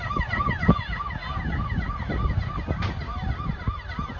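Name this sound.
siren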